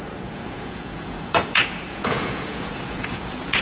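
Snooker cue tip striking the cue ball, followed a fraction of a second later by the click of the cue ball hitting the pink. A softer sound of the potted ball running into the pocket follows, then one more sharp ball click near the end.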